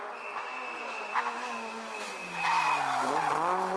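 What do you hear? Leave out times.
Rally car engine revving hard and shifting through the gears.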